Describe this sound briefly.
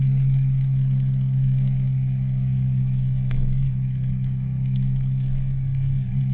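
Motorcycle engine running at a steady pitch while cruising, with wind rush over the bike-mounted camera.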